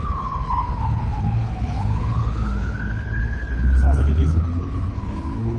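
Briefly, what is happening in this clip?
An emergency vehicle's siren wails slowly.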